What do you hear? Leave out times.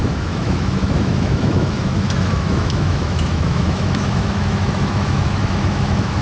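Old Farmall tractor engines running at low speed as the tractors drive past one after another, a steady low engine hum.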